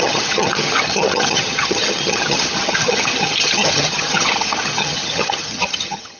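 Free-ranging domestic pigs grunting as they forage in woodland, in short, irregular grunts that fade out near the end.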